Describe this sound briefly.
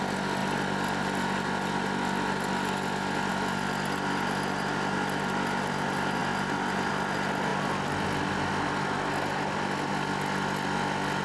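The engine of an asphalt crack-filling machine running steadily while it pumps hot sealant through its hose into a pavement crack.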